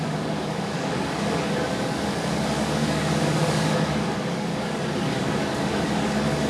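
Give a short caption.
Wright Solar-bodied Scania single-deck bus heard from inside the passenger cabin, its engine and driveline running under load.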